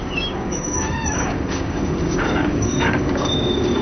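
Car driving, heard from inside the cabin as a steady low rumble, with a few short high-pitched chirps and squeaks over it.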